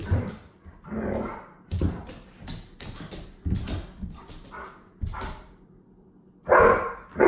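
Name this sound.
dog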